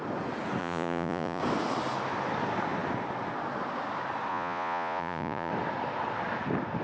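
Road traffic: a car driving past, a steady rush of tyre and engine noise that swells about half a second in and drops off near the end.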